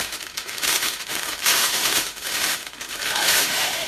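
Clear plastic garment bag crinkling in uneven bursts as it is handled and opened by hand.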